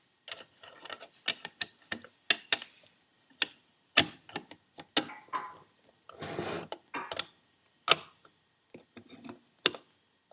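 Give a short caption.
Steel pliers working a C-clip into place on a Holset HX40 turbocharger's bearing housing: irregular sharp metal clicks and clinks.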